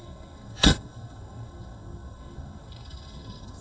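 Golf wedge striking a ball on a pitch shot: a single sharp click about a second in, over steady low background noise.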